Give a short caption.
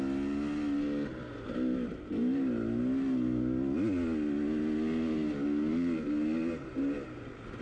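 2019 KTM 300 XC-W TPI two-stroke dirt bike engine under way, the revs rising and falling steadily with the throttle.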